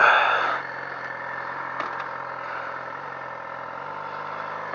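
Yamaha R6 sport bike's inline-four engine running at low revs as the bike rolls slowly, a steady low hum whose note changes slightly about four seconds in. A short, loud hiss of noise comes just after the start.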